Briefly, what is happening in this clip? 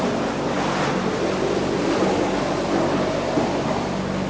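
Wood-chip handling machinery running: a steady mechanical hum with several held tones under a rushing noise of chips pouring through a chute onto a belt conveyor.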